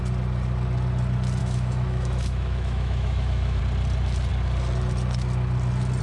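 John Deere crawler dozer's diesel engine running steadily, with logging chain clinking and rattling now and then as it is handled.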